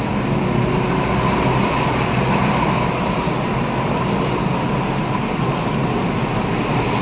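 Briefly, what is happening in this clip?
Car engine and road noise heard from inside the cabin while driving, steady throughout.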